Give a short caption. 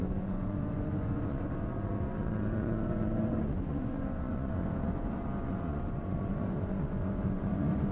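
2018 Porsche Cayenne S's twin-turbo V6, heard from inside the cabin, pulling hard at autobahn speed: the engine note climbs steadily.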